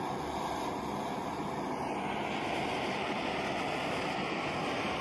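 Booster multi-fuel camping stove's burner running on diesel with a steady rushing flame noise, which turns brighter and hissier about two seconds in as the fuel bottle's pressure is built up.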